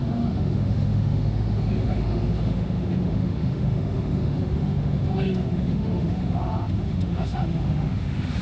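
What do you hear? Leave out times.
Vehicle engine and road noise heard from inside the cabin while driving, a steady low drone throughout, with faint voices in the background.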